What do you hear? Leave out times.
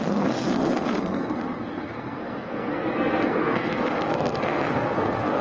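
Jet roar from a Sukhoi Su-27 fighter's twin turbofan engines during a display routine.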